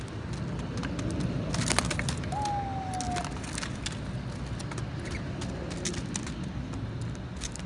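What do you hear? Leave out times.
Steady low city traffic rumble.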